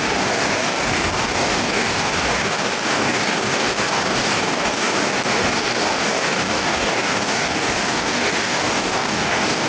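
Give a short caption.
Steady rushing of a stream, with a few light clicks and taps as cooked rice is scooped from a wicker basket into a steel bowl with a spatula.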